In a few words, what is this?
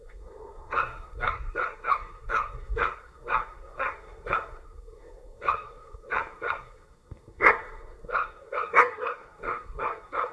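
dog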